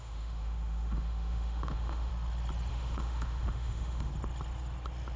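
Footsteps pushing through dry brush and grass, with irregular crackles and snaps of stems underfoot, over a steady low rumble on the microphone that starts about half a second in.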